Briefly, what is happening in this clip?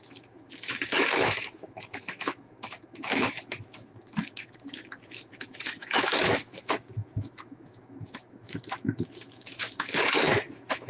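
Foil trading-card packs being torn open by hand, with the wrappers crinkling.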